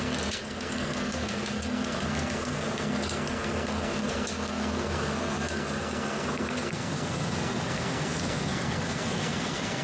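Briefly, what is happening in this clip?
Elevator car running: a low mechanical hum under a steady rush of noise, with scattered sharp ticks like water dripping in from rain coming down the shaft.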